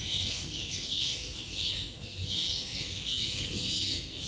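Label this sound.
chirping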